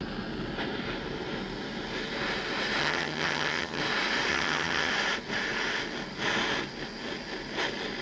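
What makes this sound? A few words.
propane torch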